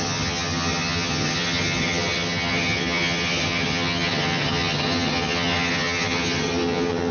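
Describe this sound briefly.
Steady machine noise of an extruded-snack processing line running: a wide hiss over a low hum.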